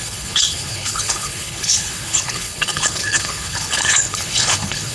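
Irregular short clicks and ticks, about one or two a second, over a steady low hum.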